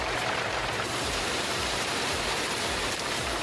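Self-propelled wood chipper shredding brush and blowing out chips, a loud, steady rushing noise. A low beat thumps about twice a second underneath.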